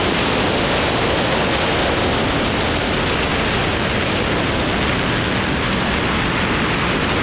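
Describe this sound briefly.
Aprilia RS660's parallel-twin engine on track, mostly buried under heavy wind noise on the microphone at speed.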